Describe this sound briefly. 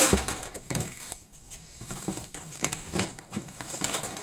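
Hollow blue plastic pipes from a toy basketball hoop kit knocking and clattering against each other and on a laminate floor as they are handled and laid down, an irregular run of sharp knocks.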